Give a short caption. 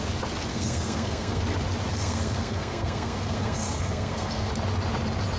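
Outdoor forest sound.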